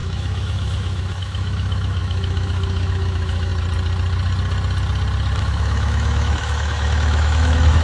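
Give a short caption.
Farmall Cub tractor's four-cylinder flathead engine running at a steady speed while pulling cultivator plows through a corn row.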